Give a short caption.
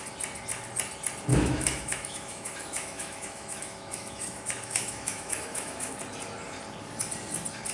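Grooming scissors snipping a Spanish water dog puppy's coat around the head: a run of quick, irregular snips.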